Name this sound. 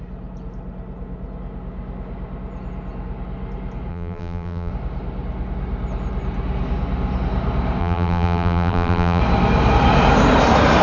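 diesel locomotive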